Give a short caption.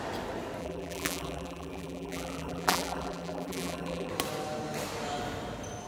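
Badminton rackets striking a shuttlecock during a rally.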